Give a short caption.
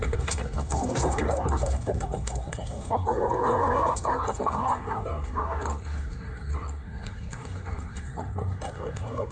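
Backyard chickens, hens and roosters, clucking in repeated bursts as they feed.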